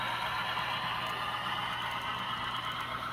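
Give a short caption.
Model train of a BNSF Dash-9 locomotive and double-stack container well cars rolling along the track, with a steady rattling of wheels on rail and a motor whine.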